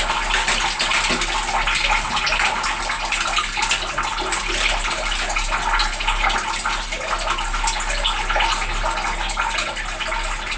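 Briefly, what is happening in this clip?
Water running steadily from a tap.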